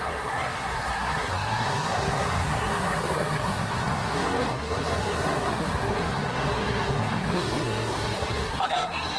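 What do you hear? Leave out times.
Articulated city bus running as it arrives at the stop.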